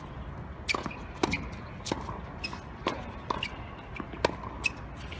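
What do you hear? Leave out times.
A tennis ball being bounced before serves and struck by rackets in a rally.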